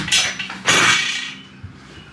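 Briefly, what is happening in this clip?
An 8020 aluminum extrusion rail being handled against a plywood wall: a run of knocks and short scrapes.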